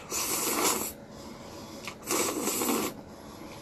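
Two long slurps of ramen noodles, coated in spicy tteokbokki sauce, drawn in through the lips from chopsticks; each lasts nearly a second, the first a moment in and the second about two seconds in.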